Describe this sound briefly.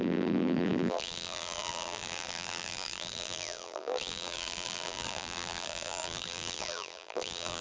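Angle grinder with a cut-off wheel cutting square steel tubing: a high whine that sags as the wheel bites into the metal and recovers.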